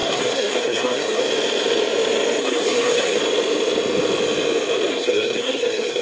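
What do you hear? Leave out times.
Vortex TORNADO 4-inch venturi dredge running, heard underwater: a steady mechanical drone and rush of water.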